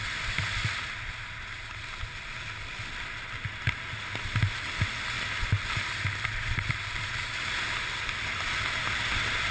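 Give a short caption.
Steady rushing hiss of a rider sliding fast down a groomed snow run, as picked up by a camera worn on the rider, with low wind rumble on the microphone.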